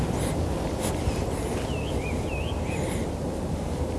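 Birds calling: a few short high chirps and, in the middle, some wavering whistled notes, over a steady low outdoor rumble.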